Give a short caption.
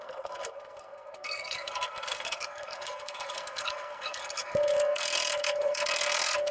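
Small clicks and knocks of metal and plastic parts as a new fuel pump assembly is fitted into the fuel tank opening.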